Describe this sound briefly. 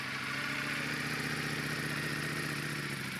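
A 2023 Ducati Panigale V4 R's V4 engine, through a new Akrapovic full titanium exhaust with the baffles in, is started for the first time.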